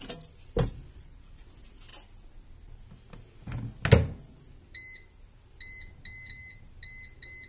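A few clicks of the air fryer tray and its clip-on handle, then the door of a Britânia air fryer oven shutting with a thud about three and a half seconds in. A run of about eight short, high beeps follows from its touch panel as the timer is set to five minutes.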